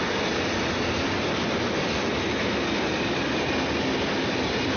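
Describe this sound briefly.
Long freight train of pocket wagons carrying semi-trailers passing close by at speed: a loud, steady rolling noise of steel wheels on the rails.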